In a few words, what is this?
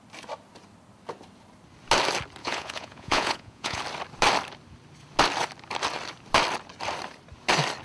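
blows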